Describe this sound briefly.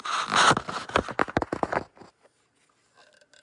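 A few sharp clicks and two bursts of scraping and rustling close to the microphone.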